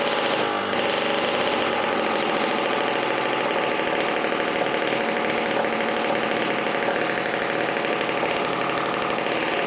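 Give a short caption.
Miniature single-cylinder four-stroke spark-ignition model gasoline engine, spun up by an electric drill on its flywheel, running steadily at high speed on its own.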